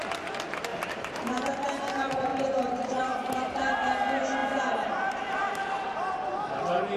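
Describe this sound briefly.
Several voices shouting and calling out over a full-contact karate bout in a large hall.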